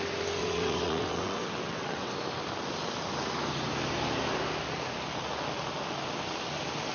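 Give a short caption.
Heavy rain pouring onto a flooded asphalt road, a steady loud hiss. A few times, motorbikes and other vehicles pass through the water, their engines and tyre swish swelling and fading over the rain.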